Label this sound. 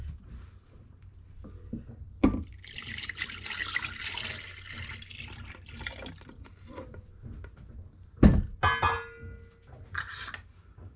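pouring liquid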